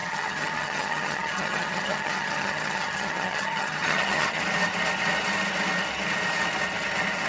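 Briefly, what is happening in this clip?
A few knocks and clicks as the processor bowl is set in place.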